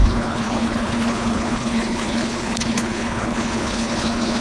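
Steady low hum over a rumble, with a low thump under half a second in and a few light clicks as a spinning reel is cast and cranked fast.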